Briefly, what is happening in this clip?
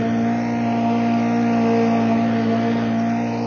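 Walk-behind petrol lawnmower engine running steadily at constant speed while mowing grass.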